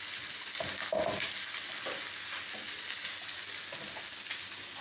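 Duck skin sizzling gently in a frying pan as its fat renders out, with a few knife taps on a wooden chopping board, a cluster of them about a second in.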